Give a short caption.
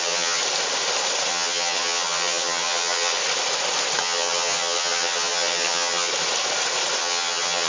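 Small waterfall on a mountain river pouring steadily into a pool: an even, unbroken rush and splash of falling water.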